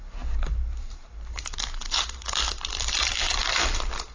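Foil hockey card pack torn open by hand, its wrapper crinkling and crackling. A run of dense crackling starts about one and a half seconds in and lasts about three seconds.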